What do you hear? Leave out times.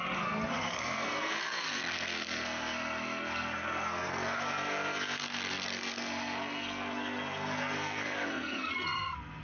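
A car engine revving hard while its tyres squeal and skid, as in a burnout or donuts.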